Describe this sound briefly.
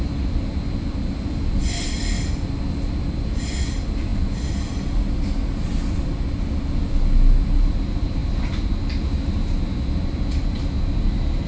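Interior of a Caltrain Stadler KISS electric multiple unit pulling away from a station and gathering speed.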